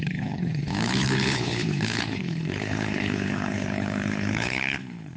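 Sport ATV engine revving hard, its pitch climbing and dropping several times with the throttle as the quad accelerates across sand. There is a short drop in level near the end before it revs up again.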